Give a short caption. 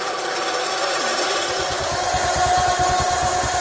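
Battery-powered electric winch reeling in its steel cable.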